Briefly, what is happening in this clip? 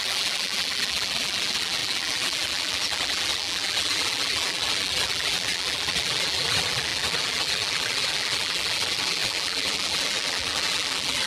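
Several motorized toy trains running at once on plastic track: a steady, high whirring hiss of small motors and wheels that holds level throughout.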